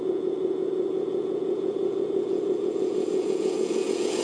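RC crawler's electric motor and four-speed gearbox running in fourth, its top gear, with the wheels spinning free in the air: a steady drivetrain whir that rises in pitch about four seconds in as the throttle is opened.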